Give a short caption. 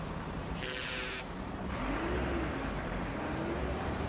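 Heavy lorry diesel engines running as the trucks pull away.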